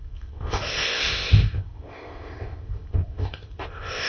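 A faint breath, one long exhale lasting about a second, starting just under a second in. A few soft clicks follow near the end.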